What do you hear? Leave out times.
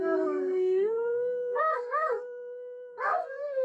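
St. Bernard howling in long drawn-out notes that step and waver in pitch.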